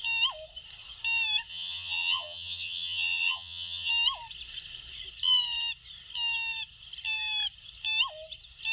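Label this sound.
jacana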